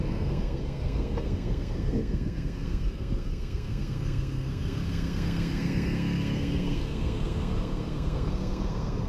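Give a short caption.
Steady rumble of road and wind noise from a moving car in traffic.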